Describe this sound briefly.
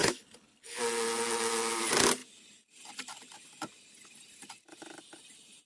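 Cordless electric drill boring into wood in several short runs, its high motor whine dropping in pitch as the bit loads.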